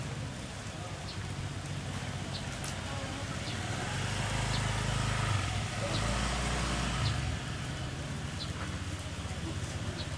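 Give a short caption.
Machete blade striking a green coconut on a wooden stump: a string of sharp, irregular knocks.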